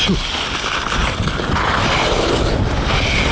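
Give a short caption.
Wind buffeting the microphone.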